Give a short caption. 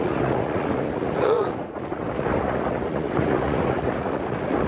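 Ocean surf breaking and washing up the beach, mixed with steady wind noise on the microphone.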